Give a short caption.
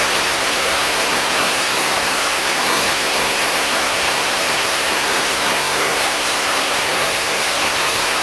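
Heavy rain falling steadily on the leaves of mango, papaya and other trees, an even, unbroken hiss.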